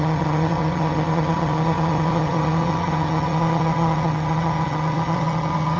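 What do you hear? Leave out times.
Motorcycle engine running at highway cruising speed over a steady rush of wind and road noise.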